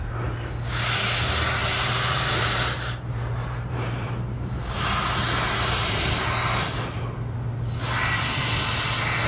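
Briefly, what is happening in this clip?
Cordless drill with a 9/32-inch bit boring holes through an outboard motor's metal cavitation plate.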